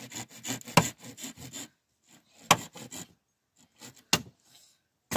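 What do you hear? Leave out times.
Hand work on wood.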